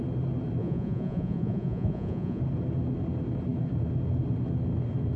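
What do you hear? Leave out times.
Steady drone of the ATR72-600's Pratt & Whitney PW127M turboprop engine and propeller, heard from inside the cabin while the aircraft taxis.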